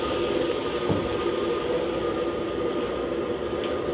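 Chilli sauce simmering in oil in a wok over a steady mechanical hum, with one light clink about a second in.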